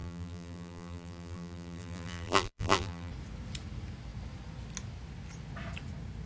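Steady low outdoor rumble with a brief buzz near the start, like a passing insect. About two seconds in come two sharp clicks a split second apart, with the sound cutting out completely for an instant between them at an edit.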